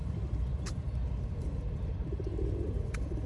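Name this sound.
pigeon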